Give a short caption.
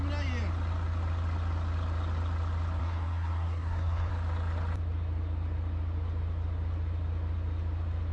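Heavy truck's diesel engine idling with a steady low hum.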